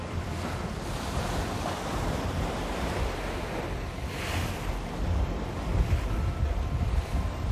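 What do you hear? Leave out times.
Sea surf breaking and washing on a rocky shore.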